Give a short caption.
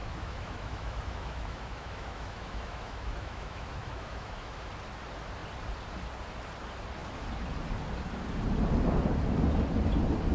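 Steady rain with a low rumble underneath.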